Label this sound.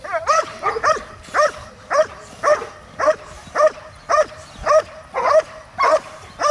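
dog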